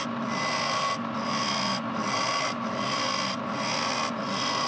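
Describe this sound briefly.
Wood lathe running steadily while a pointed cutting tool scrapes fine line-holding grooves into a spinning hickory reel spool.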